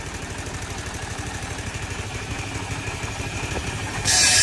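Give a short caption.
A belt-driven circular table saw running free, its drive engine chugging with a quick even pulse.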